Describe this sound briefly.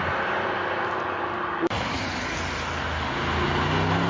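A convoy of cars, supercars among them, driving past one after another. The engine sound builds.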